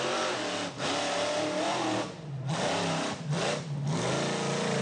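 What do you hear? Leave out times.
Rock bouncer buggy engines revving hard and repeatedly as they power up a steep dirt hill climb, pitch swinging up and down with the throttle. The sound breaks off briefly several times, with short drops between clips.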